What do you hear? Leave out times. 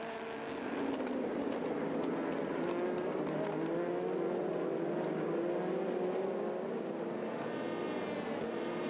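A pack of Le Mans prototype race cars, V8-engined, running flat out, their engine notes overlapping. Each note climbs and drops back as the cars shift up through the gears, and some fall in pitch as cars pass.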